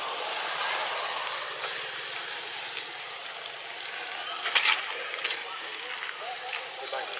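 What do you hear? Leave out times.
Outdoor ambience with a few short, high-pitched macaque calls.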